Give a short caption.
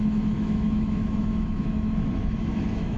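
Car driving along a road, heard from inside the cabin: steady engine and tyre noise with a drone that slowly rises in pitch.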